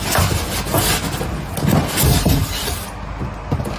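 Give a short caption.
A cardboard box being opened by hand: a series of scrapes and knocks as the flaps are folded back and a foam packing insert is pulled out.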